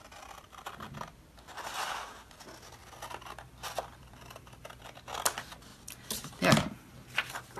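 Regular scissors cutting paper in a series of short, irregular snips, with paper rustling between cuts and one louder handling noise near the end.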